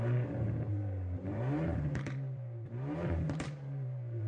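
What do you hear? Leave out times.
2019 Hyundai i30 N Fastback's 2.0-litre turbocharged four-cylinder through its stock exhaust.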